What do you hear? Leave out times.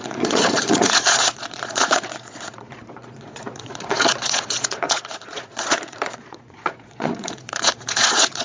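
Foil wrappers of Prizm Soccer trading-card packs being torn open and crumpled by hand, in irregular crinkly bursts with short pauses between packs.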